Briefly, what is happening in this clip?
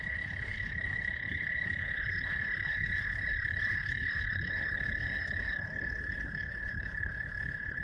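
A chorus of frogs giving long, steady trills that overlap one another.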